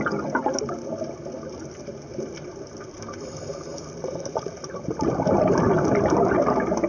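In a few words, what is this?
scuba bubbles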